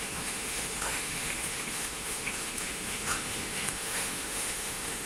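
Floured turkey pieces frying in a pan, sizzling steadily with small crackles.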